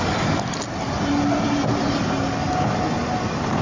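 Railway passenger coaches rolling past: a steady rumble and rush of wheels on rails, broken by three sharp knocks from the wheels, one about half a second in, one near two seconds and one near the end.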